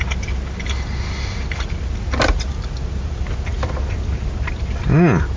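A man chewing a mouthful of burger: faint wet mouth clicks over a low steady hum in a car cabin, with a short hummed "mm" about five seconds in.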